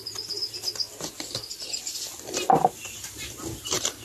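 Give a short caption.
Small handling sounds of a plastic mug and a playing card being moved on a wooden shelf.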